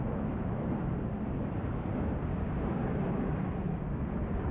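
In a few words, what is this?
outdoor rumble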